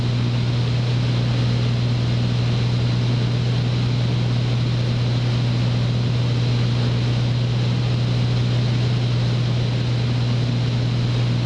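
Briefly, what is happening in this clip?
Beechcraft Bonanza A36 in cruise flight: the piston engine and propeller make a loud, steady drone with a strong low hum and a faint high whine over it.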